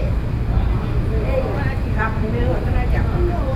Wenzhou Park, Da’an Dist. - A group of old woman in the park
A group of old woman in the park
Zoom H4n+ Soundman OKM II
Da’an District, Taipei City, Taiwan, 28 June 2012, 17:53